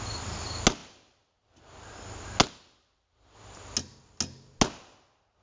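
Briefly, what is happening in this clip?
Scale-model Hotchkiss revolving cannon firing black powder with percussion caps.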